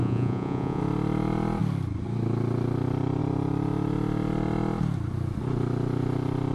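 2009 Kawasaki ER-6n's parallel-twin engine accelerating away from a stop. Its pitch climbs, drops at an upshift about two seconds in, climbs again, and drops at a second upshift about five seconds in. The rider finds these gear changes not quite as crisp as he'd like.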